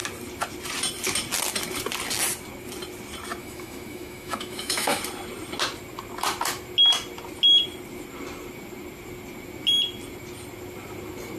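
Clicks and knocks from handling a Kyoritsu KEW 2062BT clamp power meter, its test leads and its rotary function dial, with three short high beeps from the meter in the second half, two close together and one a couple of seconds later.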